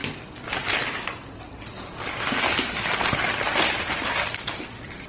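Close-up eating sounds: crunchy chewing of Taco Bell food and the rustle of paper food wrappers, a dense crackling that is loudest in the middle.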